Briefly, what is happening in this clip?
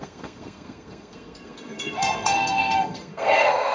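Train horn sounding as the train pulls away.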